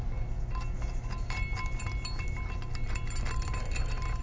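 Metal bolts and washers clinking against the hitch bar as they are fitted and threaded in by hand: a run of small metallic clicks and short rings.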